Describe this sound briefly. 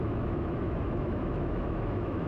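Steady in-flight noise inside a KC-135 Stratotanker's boom operator pod: engine drone and rushing air, even and unchanging, with a faint hum running through it.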